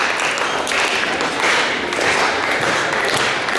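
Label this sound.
buzzer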